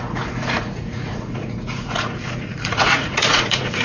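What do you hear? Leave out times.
Cardboard box and clear plastic packaging being handled as a plastic tray is slid out of its box.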